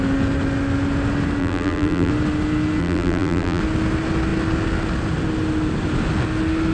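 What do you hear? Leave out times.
Motorcycle engine running while riding at speed.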